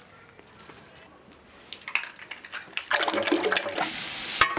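Beaten eggs poured in a thick stream into a large metal pot: a loud liquid gush that starts about two and a half seconds in and stops abruptly near the end, with a few clicks just before it.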